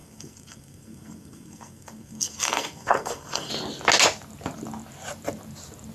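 Pages of a thin softcover picture book being turned by hand: a few papery rustles from about two and a half seconds in, with one sharp page snap about halfway, then a couple of faint ticks.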